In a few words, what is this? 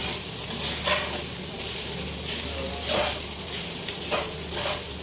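stir-frying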